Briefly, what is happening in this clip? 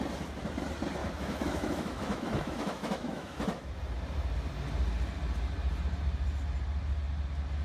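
BNSF double-stack intermodal freight train rolling past, a steady deep rumble with wheel clatter.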